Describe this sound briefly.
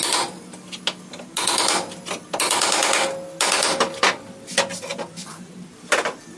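Angle grinder cutting through the steel pinch weld of a car's inner and outer rocker panels, its motor running under load.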